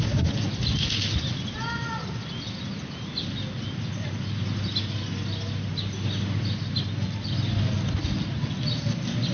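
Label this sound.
ambience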